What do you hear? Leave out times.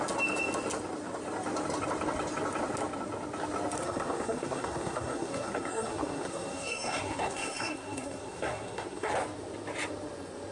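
A Komatsu PC200LC hydraulic crawler excavator runs steadily, its diesel engine under load as it works its grapple. Brief high squeaks come now and then.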